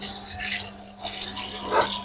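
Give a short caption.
Kitchen tap running into a steel sink as a carrot is rinsed under the stream, the water splashing off hands and vegetable.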